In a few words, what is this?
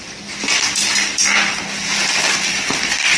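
bubble wrap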